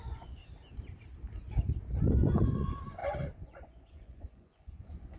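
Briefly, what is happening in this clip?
Chickens clucking.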